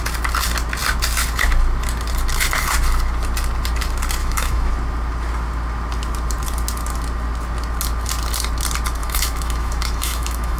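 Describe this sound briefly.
Foil booster pack wrapper crinkling and tearing as fingers pick at a stubborn seal.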